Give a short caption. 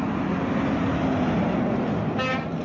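Semi-truck air horn blown in two blasts over steady highway road and engine noise heard from inside a moving vehicle. Later a short horn toot, and a truck's engine swells and fades as it passes.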